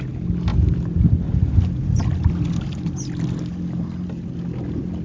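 Jet ski engine idling with a steady low hum, with water moving around the hull and a few light knocks.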